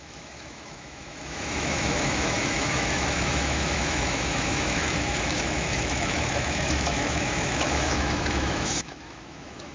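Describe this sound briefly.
Automatic bartack sewing machine running at speed with a steady, dense stitching sound.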